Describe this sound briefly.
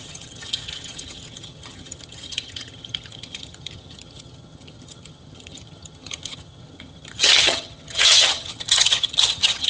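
Clear slime packed with holographic glitter flakes being kneaded, squeezed and stretched by hand: soft crackling and crinkling throughout.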